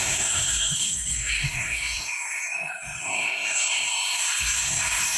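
A power tool cutting through corrugated metal roofing: a steady, harsh, high-pitched buzzing whine.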